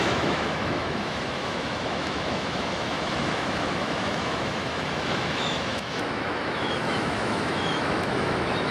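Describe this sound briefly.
Waves washing in on a sandy shore, with wind buffeting the microphone, as a steady rushing noise that swells louder a couple of times.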